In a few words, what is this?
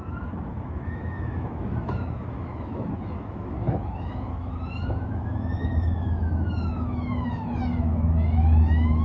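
siren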